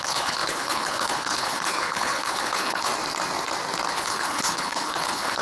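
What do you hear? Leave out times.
Audience applauding: many people clapping together without pause.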